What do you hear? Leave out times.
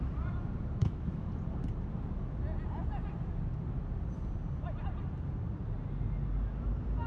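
Players' scattered calls and shouts across a small-sided football pitch over a steady low background rumble.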